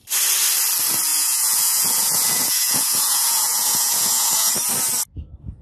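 Angle grinder with a cutting disc cutting through a flattened steel bar: a loud, steady hiss of the disc in the metal that starts abruptly and cuts off suddenly about five seconds in.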